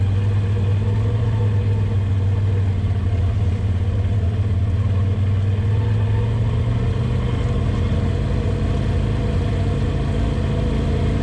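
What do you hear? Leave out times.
Side-by-side UTV engine running at low, steady trail speed, a low drone whose pitch drifts only slightly up and down.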